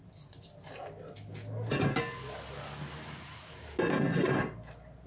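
Stainless steel lid of a Saladmaster electric skillet clattering and clinking against the pan as it is gripped and moved, a cluster of sharp metal strokes about four seconds in, with one more click near the end. Before that there is a soft steady hiss for a couple of seconds.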